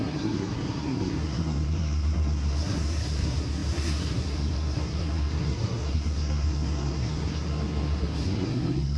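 A 2006 New Flyer D40LF bus's Cummins ISL diesel engine running, with road noise, heard from inside the cabin. The low engine hum eases off briefly twice and climbs in pitch near the end as the engine speeds up.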